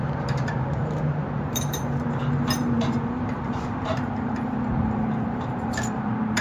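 Scattered light metallic clicks and taps of a feeler gauge and wrench against the rocker arms and valve adjuster nuts of a Honda small engine during a valve lash check, over a steady low hum.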